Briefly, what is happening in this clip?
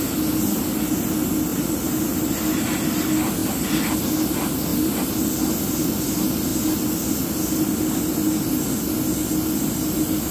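Airbrush spraying thinned model paint in a fine mist: a steady hiss of air over the constant hum of a running motor.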